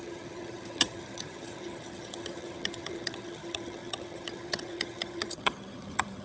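Silicone spatula stirring thick mango purée in a glass dish, with light clicks and taps of the spatula against the glass, one sharp tap about half a second in and quicker small clicks through the second half. A steady background hum runs underneath.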